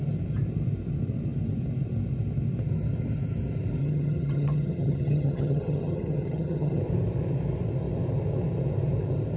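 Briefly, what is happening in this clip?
Home-made foundry furnace's gas burner firing steadily, a deep continuous roar as it melts a crucible of copper rods.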